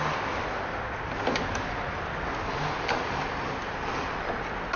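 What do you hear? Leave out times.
Hands working electrical cable into a plastic outlet box: bunches of rustling, scraping and sharp clicks with quiet gaps between.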